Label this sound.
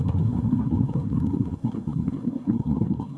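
bubbling water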